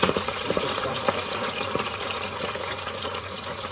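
Hot olive oil sizzling and crackling in a frying pan, kept spitting by water from freshly washed escarole though the burner is off. Crisp snaps of escarole leaves being torn by hand come mostly in the first second or so.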